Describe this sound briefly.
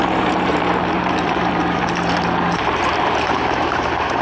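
Lake water rushing and splashing along the hull of a moving boat, a steady wash of noise.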